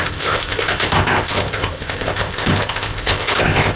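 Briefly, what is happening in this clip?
Irregular clicks, scrapes and rustling as gloved hands pull and move old wires inside a metal breaker panel.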